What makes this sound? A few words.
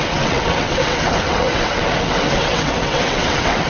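train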